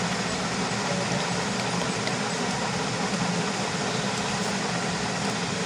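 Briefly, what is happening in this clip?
Steady background hum with an even hiss, unchanging throughout, like a fan or machine running; no distinct paper-folding sounds stand out.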